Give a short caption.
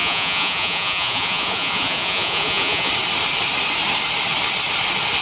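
Large band sawmill running with its blade ripping lengthwise through a mahogany cant: a steady, high hiss with a faint whine.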